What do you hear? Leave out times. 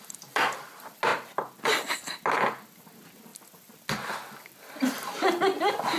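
A woman's outbursts at the sourness of a Toxic Waste sour candy.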